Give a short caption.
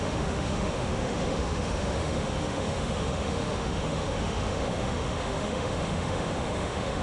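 Road traffic at a city intersection: a steady rumble of vehicles running and idling nearby. Two short bright hisses stand out.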